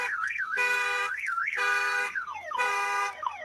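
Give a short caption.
Excalibur 1670 car alarm siren going off, triggered by the truck's door being opened.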